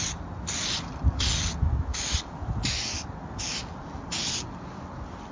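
Aerosol spray can hissing in seven short bursts, about one every two-thirds of a second, as a coat is sprayed onto a polished headlight lens. The bursts stop about four and a half seconds in.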